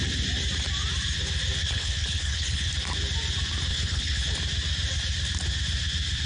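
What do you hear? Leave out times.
Insects chirring steadily in the surrounding vegetation over a low steady hum, with a few sharp clicks scattered through it.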